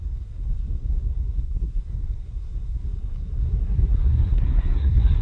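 Wind rushing over the microphone of a camera riding on a flying radio-controlled aircraft: a loud, deep, steady rumble that swells near the end. A faint high whine joins it about three and a half seconds in.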